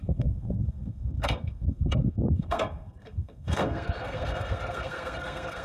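Allis-Chalmers crawler loader's engine firing unevenly with several sharp pops, then catching about four seconds in and settling into a steady run.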